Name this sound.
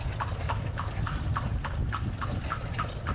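horse hooves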